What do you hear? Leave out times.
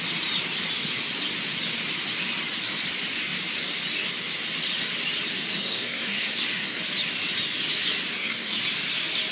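A huge flock of perched birds calling all at once: a dense, steady chatter of countless overlapping high chirps that never lets up.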